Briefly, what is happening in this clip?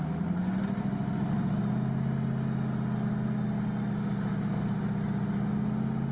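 Off-road truck's engine under load in deep mud.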